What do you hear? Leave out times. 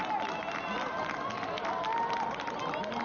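Many young players' voices shouting and calling across a baseball field, overlapping one another without pause, with scattered short sharp clicks among them.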